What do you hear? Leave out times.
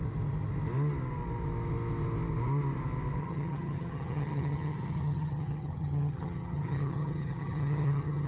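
Snowmobile engine running under throttle as the sled is ridden, its pitch rising and falling as the throttle is worked.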